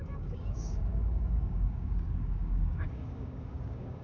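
Low rumble of a car driving slowly, heard from inside the cabin, which stops abruptly about three seconds in.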